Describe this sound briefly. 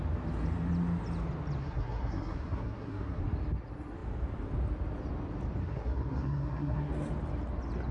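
Outdoor city ambience of road traffic: a steady low rumble.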